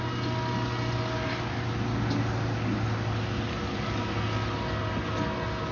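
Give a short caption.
Diesel locomotive approaching with a train of cabooses.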